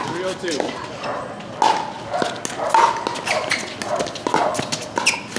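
Pickleball paddles striking the hollow plastic ball in a doubles rally: a string of sharp, ringing pops about one to one and a half seconds apart.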